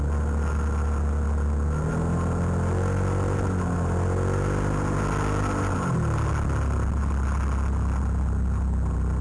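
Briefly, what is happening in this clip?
Can-Am Renegade ATV's V-twin engine running hard under load.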